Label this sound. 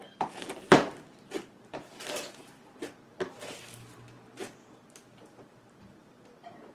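slime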